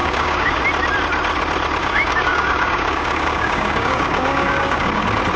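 Tractor engine running steadily at idle, with a few brief high chirps over it in the first half.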